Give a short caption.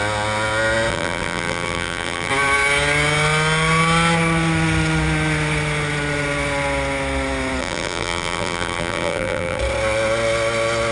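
Kart engine heard from onboard, its pitch climbing as it accelerates along the straights and dropping as it slows for the corners, over and over.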